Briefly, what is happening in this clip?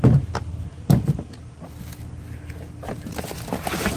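Handling noises from a cardboard box of fish being shifted and lifted out of ice in a cooler.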